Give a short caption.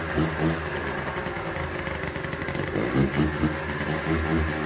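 Honda Dio 50cc two-stroke scooter engine running on a Stihl MS 180 chainsaw carburetor, revving up and falling back again and again.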